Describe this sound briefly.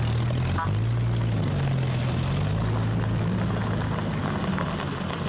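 A convoy of 4x4 off-road pickup trucks approaching on gravel.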